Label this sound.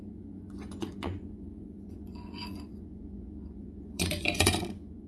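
whisk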